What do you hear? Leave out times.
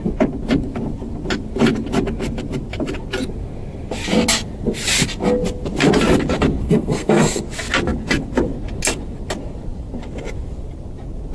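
Hands working on a printer chassis: irregular clicks, small knocks and rubbing of metal and plastic parts.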